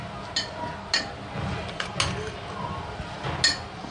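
Metal spoon clinking against a bowl and a glass jar while powdered sugar is spooned into the jar: about eight sharp, separate clinks at uneven intervals.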